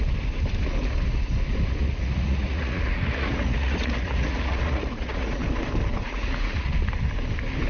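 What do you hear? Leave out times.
Wind rushing over the handlebar camera's microphone as a mountain bike rolls fast over a gravel and volcanic-rock trail, with a steady low rumble of tyres on loose stones and the bike rattling.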